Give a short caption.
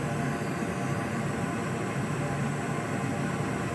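Steady low hum with an even hiss, unchanging and with no distinct clicks or knocks.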